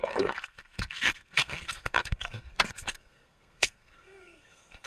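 Water splashing and knocking against a waterproof action camera's housing as it is dunked under and lifted out of shallow water. The knocks are dense for about three seconds, then it settles to quieter sloshing with faint distant voices.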